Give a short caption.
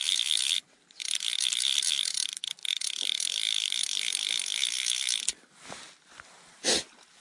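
Fly reel's click-and-pawl ratchet buzzing rapidly as line runs through it, in several long spells broken by short pauses.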